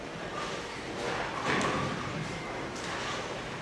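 Bowling alley background noise: a steady rumble with thuds and clatter from balls and pins, a louder burst of clatter about halfway through, and distant voices.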